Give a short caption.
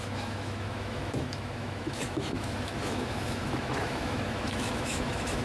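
Kitchen knife cutting stingray wing on a plastic cutting board, with a handful of sharp knocks of the blade and handling on the board, over a steady low hum.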